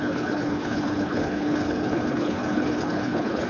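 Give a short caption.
Steady hum of a small electric motor from the airbrushing setup, running at an even level, with a few light clicks and knocks.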